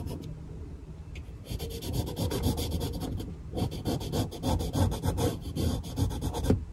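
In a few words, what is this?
pencil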